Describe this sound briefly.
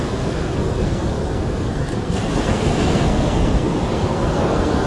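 Ocean surf washing in steadily, mixed with wind buffeting the microphone.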